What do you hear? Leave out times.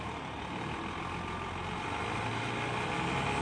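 Detroit Diesel Series 60 engine of a 2001 MCI D4000 coach bus running with a low steady hum.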